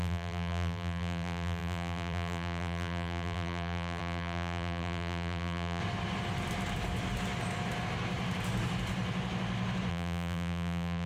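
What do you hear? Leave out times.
Scania K310IB coach under way, heard from inside the passenger cabin: a steady diesel engine drone.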